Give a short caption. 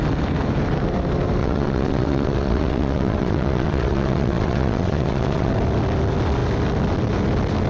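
Formula Ford race car running at speed, with a steady heavy rush of wind and road noise.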